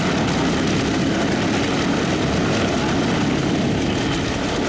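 Chance Vought F4U-4 Corsair's Pratt & Whitney R-2800 Double Wasp radial engine running steadily at low power as the fighter taxis, its propeller turning.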